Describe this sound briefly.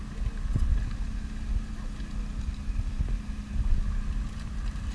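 Small motorboat's outboard engine idling with a steady hum, under a low rumble of wind on the microphone.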